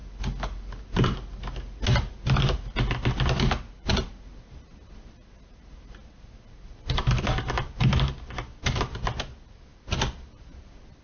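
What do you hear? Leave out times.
Typing on a SteelSeries 6Gv2 mechanical keyboard with Cherry MX Black switches: about six bursts of rapid key presses.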